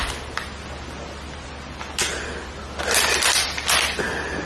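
A few light clicks and soft crinkles of plastic snack packaging being handled, about five clicks spread over a few seconds, most of them in the second half.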